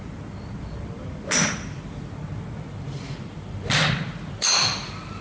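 Golf clubs striking balls on a driving range: three sharp cracks, one about one and a half seconds in, then two close together near the end, the last with a brief high ring. One of them is a driver hitting a ball off a tee.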